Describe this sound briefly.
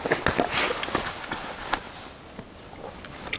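Plastic squeeze bottle of honey mustard squirting and sputtering onto a plate.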